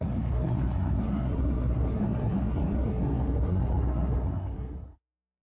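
A steady, loud low rumble with a noisy hiss above it, starting suddenly under half a second in and cutting off suddenly shortly before the end.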